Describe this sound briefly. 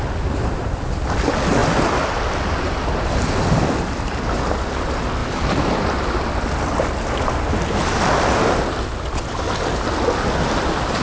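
Sea waves washing onto the shore.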